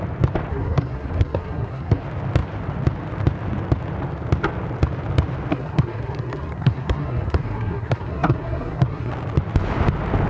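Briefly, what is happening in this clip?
Daytime aerial fireworks going off in a continuous barrage. A rolling, crackling roar of bursts comes first.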